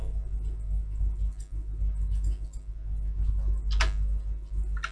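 Two sharp computer-mouse clicks, about four and five seconds in, over a steady low hum.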